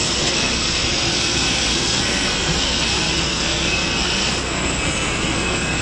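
Steady roar of jet aircraft noise on an airport apron, with a faint high whine over it.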